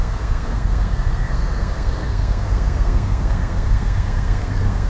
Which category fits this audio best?
Soundscapes > Nature